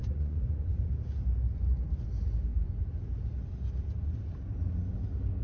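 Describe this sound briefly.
Vehicle engine and road noise heard from inside the cabin while driving: a steady low drone.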